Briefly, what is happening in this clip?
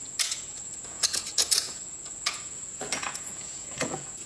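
Scattered light metallic clicks of a thin tool picking inside an angle grinder's motor housing around its field coils.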